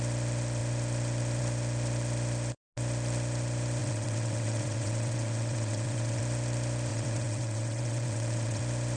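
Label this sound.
electric hum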